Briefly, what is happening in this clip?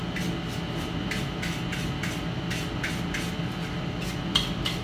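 Scattered small clicks and rubbing of small parts and tools being handled by hand, a few of the clicks a little louder, over a steady background hum.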